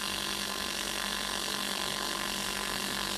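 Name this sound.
TIG welder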